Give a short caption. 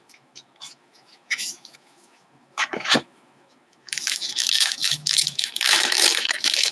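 Plastic trading-card pack wrapper being torn and crinkled in a series of short, irregular bursts, with quiet gaps between them.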